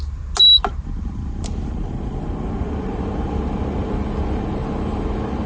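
Portable cooking stove under a hot-pot being switched on: two loud sharp clicks with a short beep about half a second in, then the stove running with a steady hiss and a faint high whine.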